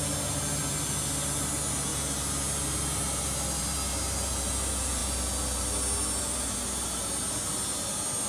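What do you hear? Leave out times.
Two front-loading washing machines, a Siemens Siwamat IQ 716 and a Bosch Aquasensor WFP3231, running together with their drums turning: a steady machine hum and whir.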